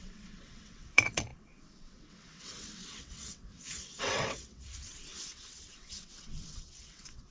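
Kitchen handling sounds during food preparation: two quick sharp clicks about a second in, then soft rustling and light patter with a brief louder scrape a little later.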